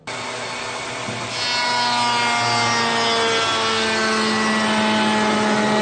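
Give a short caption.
A few faint taps of wood being handled.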